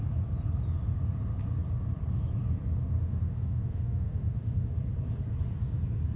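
Steady low rumble with a continuous high-pitched insect chorus, cricket-like, running over it.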